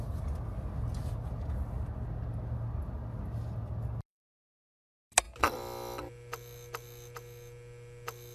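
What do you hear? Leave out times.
Steady road and engine rumble inside a moving car's cabin, which cuts off abruptly.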